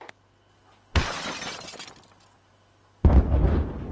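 Two sudden glassy crashes, like breaking glass, each fading out over about a second. The second is louder and heavier, with a deep thud at its start.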